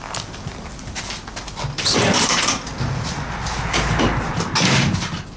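A door being opened and shut: two loud noises about two and a half seconds apart, with smaller knocks around them.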